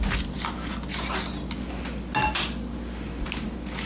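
Spatula spreading thick blueberry filling in a ceramic baking dish: faint scrapes and soft taps, with a louder double tap against the dish about two and a half seconds in.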